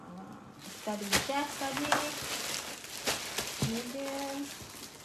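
Plastic wrapping crinkling and rustling as a handbag is lifted out and handled in its plastic bag, a steady crackle with a few sharper rustles.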